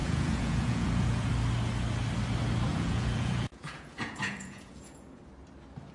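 Steady traffic noise with a low hum. It cuts off abruptly about three and a half seconds in, and a much quieter stretch follows, with a few brief high whimpers from a small excited dog about a second after the cut.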